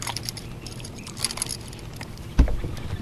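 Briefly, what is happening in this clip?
A hooked largemouth bass splashing at the surface while it is reeled in.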